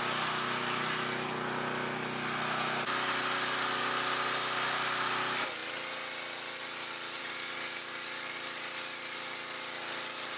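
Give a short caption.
Small gas-engine pressure washer running steadily under load while a foam cannon sprays soap, the engine's drone mixed with the hiss of the spray.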